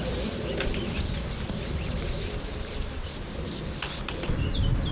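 Long carbon fishing pole rubbing as it is slid back toward the angler, with a couple of sharp clicks about four seconds in. Faint bird chirps near the end.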